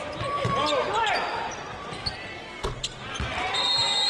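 A basketball bouncing on a hardwood gym floor, with three sharp bounces in the second half. A voice is heard in the first second.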